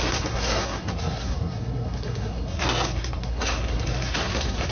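Irregular crinkling and crackling of a potato chip bag being handled, with chips crunching; the clicks come thickest about three seconds in.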